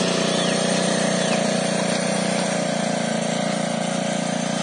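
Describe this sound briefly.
Small engine of a 3.38 hp walk-behind power weeder running steadily under load as it weeds between crop rows.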